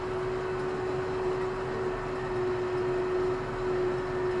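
Ursus C-392 tractor's diesel engine running steadily under load as it pulls a five-furrow plough through hard, dry ground: an even drone with a constant whine.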